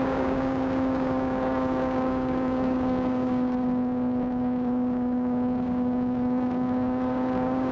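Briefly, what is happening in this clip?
Onboard sound of an RC model airplane's motor and propeller, a steady drone at constant pitch.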